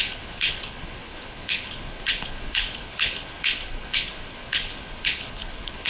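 Ten sharp clicks from working a computer's controls as the price chart is stepped forward, coming about two a second after a short gap near the start.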